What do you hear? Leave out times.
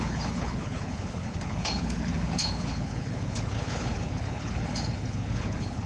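A 4x4 crawling slowly over a rocky dirt trail: the engine runs steadily at low speed while the tyres crunch over stones, with frequent clicks and knocks from rocks and the body.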